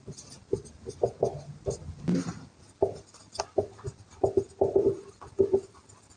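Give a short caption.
Marker pen writing on a whiteboard: a faint run of short squeaky strokes, one for each letter and line, with brief pauses between words.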